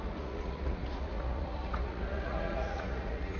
New Taipei City, Taiwan - in the hospital
8 November